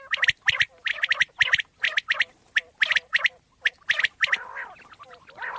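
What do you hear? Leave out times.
Common quail calling: rapid runs of sharp clicking notes alternating with harsher rasping calls.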